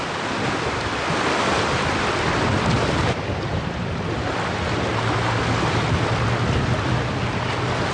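Loud, steady rushing of water at a lake shore, mixed with wind on the microphone. It swells for a couple of seconds, drops suddenly about three and a half seconds in, then carries on evenly.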